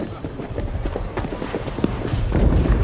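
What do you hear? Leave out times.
Irregular hard footsteps and knocks of several people on stone steps.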